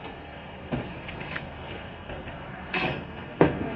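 Scattered knocks, then a brief ringing metallic clank near the end, from work on a steel rebar mesh.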